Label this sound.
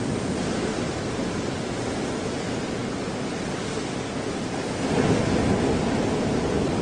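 rushing noise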